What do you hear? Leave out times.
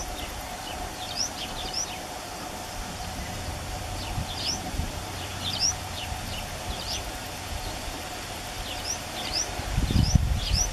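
Small birds calling in the background, repeated short, high, upward-sweeping chirps in loose clusters, over gusts of wind rumbling on the microphone and a faint steady hum.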